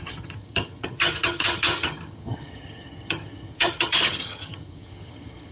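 A metal spoon scraping and knocking against a small nonstick frying pan while stirring butter and flour into a roux paste. There is a cluster of sharp clinks about a second in and another around four seconds, then it goes quiet.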